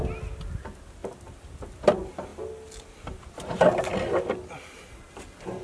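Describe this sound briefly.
Several sharp metallic knocks and clinks, each with a brief ring.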